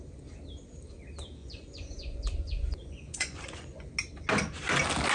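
Small birds chirping, a quick run of short falling chirps, then loud rustling and crinkling in the last two seconds.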